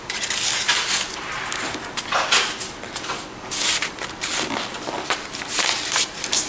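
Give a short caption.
Origami paper being folded in half and creased flat by hand, rustling and sliding on a wooden tabletop in short spells, with a few sharp crinkles.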